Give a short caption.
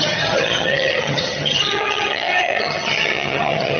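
Live sound of an indoor basketball game: a basketball bouncing on a wooden court, with the voices of people around the court throughout.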